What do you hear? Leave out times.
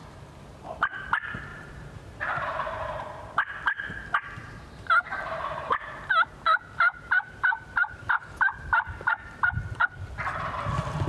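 Wild turkeys calling close by.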